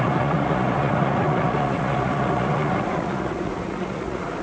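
Bell 47 helicopter's piston engine and rotor running steadily on the ground, a fast rattling beat. It fades slightly after about three seconds.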